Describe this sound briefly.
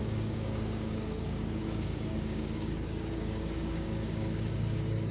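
Toro Proline 60-inch mower with a leaf blower attachment, its engine running steadily under load.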